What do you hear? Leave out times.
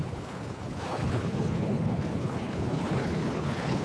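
Sea water rushing and splashing along a moving fishing boat's hull, with wind buffeting the microphone.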